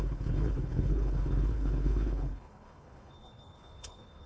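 Kawasaki ZX-10R superbike's inline-four engine running at low revs through an aftermarket Akrapovic exhaust, a loud uneven low rumble that cuts off suddenly a little past halfway. A quieter low hum follows, with a short high beep and a sharp click near the end.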